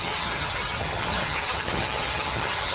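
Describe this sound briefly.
Chicken pieces sizzling in caramelized sugar, a steady frying hiss as the meat browns for stewing, with a metal spoon stirring through the pot and a couple of faint scrapes.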